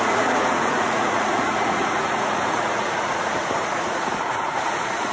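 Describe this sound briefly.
1996 Ford F-150 engine idling, heard close up under the open hood as a steady, even rushing sound.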